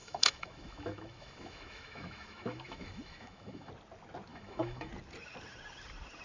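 Sounds aboard a drifting fishing boat: water lapping at the hull with scattered small knocks, and a sharp click about half a second in.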